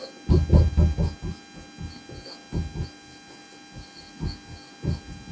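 Marker pen writing on a whiteboard in short, irregular strokes, faint, over a steady low electrical hum.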